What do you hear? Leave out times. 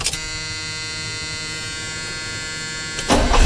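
Clicks of the key in the ignition of a 1976 Cadillac Sedan DeVille.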